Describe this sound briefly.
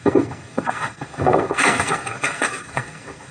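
Plastic shrink wrap crinkling and tearing as it is pulled off a boxed trading card product, with light knocks of cardboard and a plastic card case being handled. The rustling is irregular.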